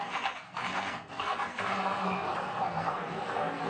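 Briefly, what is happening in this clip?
Hand-held electric stick blender running in a tall plastic cup, mixing a powder batch.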